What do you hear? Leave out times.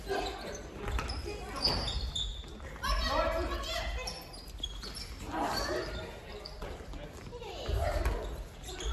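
Badminton rally in a gym hall: rackets striking the shuttlecock and footsteps on the wooden floor, with players' voices and calls echoing around the hall.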